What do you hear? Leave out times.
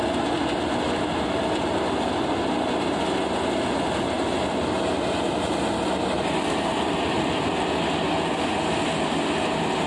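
Tractor-PTO-driven paddy thresher running steadily under load as rice bundles are fed in, its threshing drum and sieves making a loud, continuous mechanical din over the Mahindra tractor's engine.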